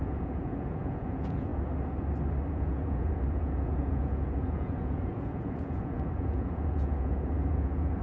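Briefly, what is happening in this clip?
Steady airliner cabin noise at cruise: the turbofan engines and rushing airflow, heard from a window seat as a loud, even, deep drone with a steady hum over it.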